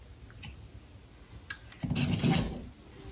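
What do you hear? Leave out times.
Handling sounds as waxed leather-sewing thread is drawn off a spool.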